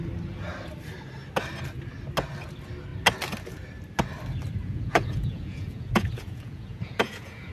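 Hammer striking a soft rock cave wall, a sharp knock about once a second, chipping out stone to enlarge the shelter.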